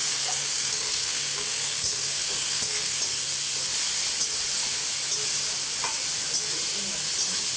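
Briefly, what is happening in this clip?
Onions and freshly added ginger, cumin and chilli paste sizzling in hot oil in a metal kadai while a spatula stirs and scrapes the pan. The masala is being fried down.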